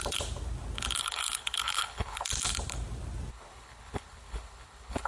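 Carpenter's glue squirted from a syringe under lifted wood veneer: three short bursts of crackly, spitting hiss over about three seconds, then only faint room noise.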